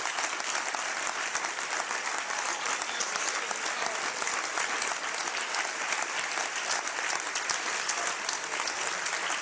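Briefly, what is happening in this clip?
Audience applauding steadily, a dense patter of many hands clapping with no break.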